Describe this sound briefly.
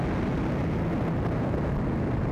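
Continuous road-traffic noise of motor scooters and cars, heard from a vehicle moving among them, with a steady low engine hum underneath.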